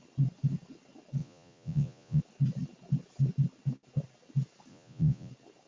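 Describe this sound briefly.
Garbled voice on a video call breaking up: only irregular, muffled low thumps at about the pace of syllables come through, with the words lost.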